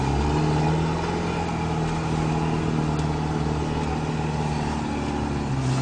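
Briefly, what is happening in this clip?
Off-road 4x4's engine running under load, heard from inside the cab.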